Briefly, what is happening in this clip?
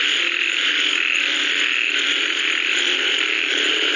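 A dense night chorus of frogs: rapid, evenly repeating pulsed calls.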